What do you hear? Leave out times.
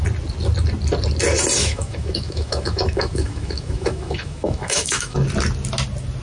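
Close-miked mukbang eating sounds: chewing, crunching and mouth smacks while eating boiled goat head meat and raw greens.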